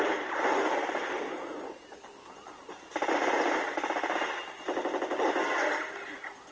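Automatic gunfire in three long bursts: one of about two seconds, then after a short pause two of about a second and a half each, back to back.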